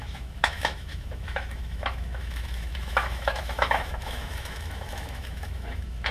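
Strips of brown paper grocery bag rustling and crinkling as they are handled on the glue side of a climbing skin, with scattered light knocks on the workbench, over a steady low hum.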